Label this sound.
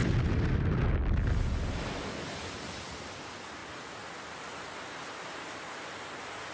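explosion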